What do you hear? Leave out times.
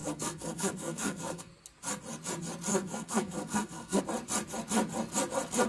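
Folding pruning saw cutting through a wooden beam by hand in quick, rhythmic back-and-forth strokes.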